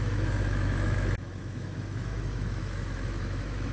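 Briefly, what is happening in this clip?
Heavy diesel engine of a working bulldozer, running steadily.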